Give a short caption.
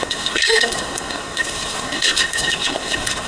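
Metal stovepipe sections clinking and scraping as they are handled.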